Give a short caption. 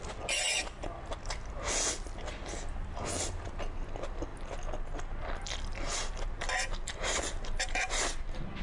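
Close-miked eating of spicy noodles: a string of wet slurps, chewing and mouth smacks, a few louder slurps standing out.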